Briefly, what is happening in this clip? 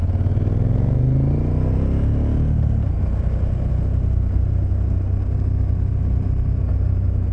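KTM 1290 Super Adventure S's V-twin engine running through hairpin bends.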